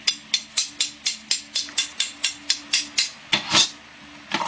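Steel blade of a large machete-style knife tapped quickly with a small metal rod, about four light taps a second, each giving a short high ring. This is a ring test of the steel, where a nice ring is taken as the sign of spring steel. A louder knock comes near the end, and a fan hums faintly underneath.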